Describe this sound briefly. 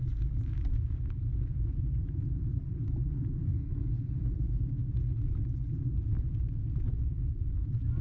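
Mountain bike rolling along a dirt singletrack with wind on the camera microphone: a steady low rumble with scattered small clicks and ticks from the tyres and bike.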